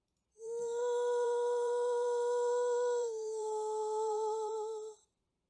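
A singer's wordless improvised vocal phrase portraying love: one long steady held note, then a slightly lower note sung with vibrato, ending about four and a half seconds in.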